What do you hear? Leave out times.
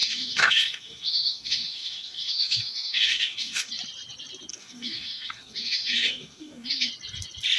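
Small birds chirping busily, many short overlapping calls.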